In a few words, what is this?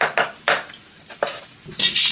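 chopping and frying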